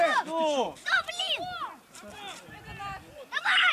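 Men's voices shouting on a football pitch, loudest in the first two seconds and quieter after, with a brief harsh burst near the end.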